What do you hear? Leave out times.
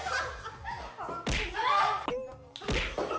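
Two women laughing and shrieking while playfully grappling.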